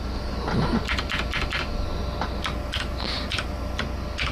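Typing on a computer keyboard: short runs of quick keystrokes with pauses between.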